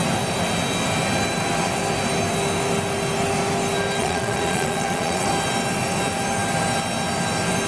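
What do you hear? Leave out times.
CNC router spindle milling a wood-based sheet: a loud, steady cutting noise with several thin steady tones that fade in and out as the head travels.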